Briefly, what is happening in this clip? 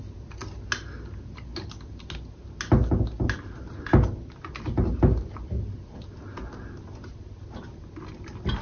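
Scattered clicks and light knocks of hands twisting a plastic wire nut onto wires and handling the garbage disposal's metal housing.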